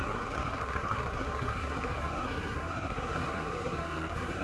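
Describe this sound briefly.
A vehicle passes close by, rising to a peak and falling in pitch. After a short cut to silence comes the steady sound of riding a motorcycle.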